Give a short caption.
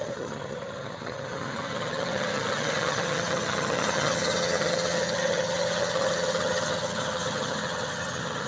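Caterpillar 970F wheel loader's six-cylinder diesel engine running as the loader drives, with a steady whine over the engine note.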